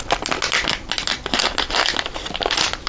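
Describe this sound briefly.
Holographic foil-and-plastic resealable pouch crinkling as it is handled and opened by hand.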